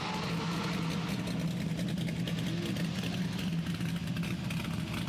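Corvette V8 idling with a choppy, lumpy lope ('chopping'), the sound of an aggressive camshaft.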